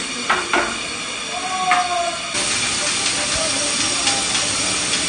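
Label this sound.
simmering curry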